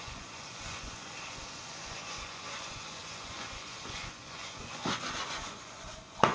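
Courgettes and peas frying in a pan with a steady low sizzle while a silicone spatula stirs them. A few sharp knocks and clatters of pan and spatula come in the second half, the loudest near the end.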